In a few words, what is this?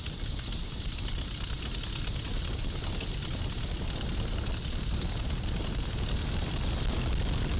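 aircraft engine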